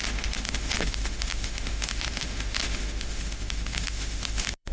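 Crackling static: a steady hiss over a low hum, dotted with irregular sharp pops, the sharpest about a second in. It cuts out abruptly just before the end.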